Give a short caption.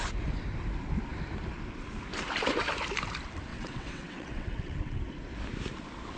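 Wind buffeting the microphone over the rush of river water.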